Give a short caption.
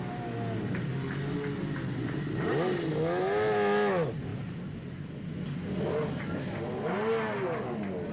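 Several 1000cc superbike engines idling together, with repeated blips of the throttle rising and falling in pitch.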